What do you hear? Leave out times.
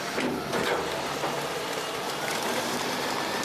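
Automated side-loader garbage truck working a collection route: a steady hydraulic whine under a string of sharp knocks and clangs as the automated arm handles a cart and trash drops into the metal hopper.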